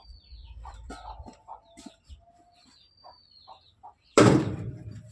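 Chickens clucking, with a few short falling bird chirps. About four seconds in, a loud thump with a short ringing tail as a steel LPG gas cylinder is set down on the vehicle floor, and another sharp knock near the end.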